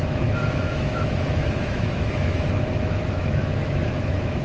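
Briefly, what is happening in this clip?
Milling machine running steadily without cutting: a constant motor hum with a steady mid-pitched whine.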